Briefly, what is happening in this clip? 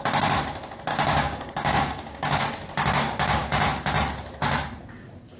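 A handheld electric chiropractic adjusting instrument firing rapid trains of percussive taps against the spine.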